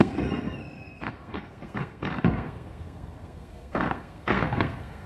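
Fireworks going off: a sharp bang at the start with a thin falling whistle after it, then scattered crackling bursts and a quick run of bangs near the end.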